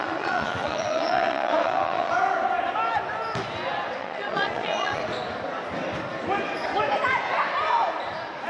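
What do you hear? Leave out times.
A basketball bouncing on an indoor court during play.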